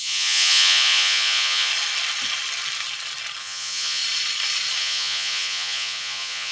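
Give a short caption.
Dosa batter sizzling on a hot flat griddle pan as it is poured and spread in circles with a ladle.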